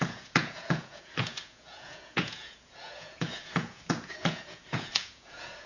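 Feet striking the floor during high knees and sumo squat jumps: a rapid run of thuds, about two to three a second, with a few heavier landings among them.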